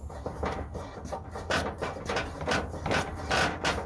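A string of short scrapes and clicks, closer together near the end, as a small disposable propane cylinder is twisted by hand onto the threaded regulator of a two-burner propane camp stove.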